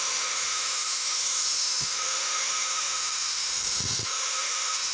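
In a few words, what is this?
angle grinder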